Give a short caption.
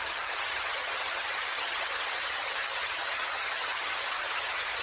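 Stream water running and splashing steadily over a small cascade into a pool.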